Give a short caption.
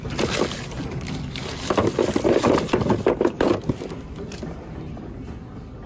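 Gray plastic PVC pipe fittings knocking and clattering against each other and the plastic bin as a hand rummages through them.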